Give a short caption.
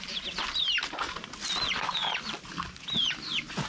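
Chickens calling.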